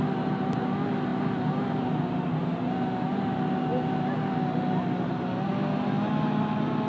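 Fire engines idling at the scene: a steady low diesel engine drone, with a thin wavering tone above it.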